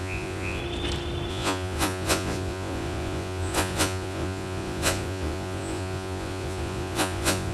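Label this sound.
drill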